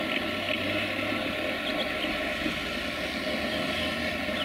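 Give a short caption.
Škoda class 242 electric locomotive approaching at a distance.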